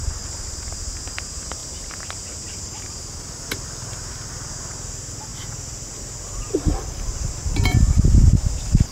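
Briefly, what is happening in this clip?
Steady, high-pitched chirring of insects throughout.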